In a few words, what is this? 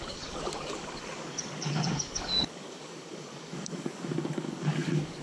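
stream water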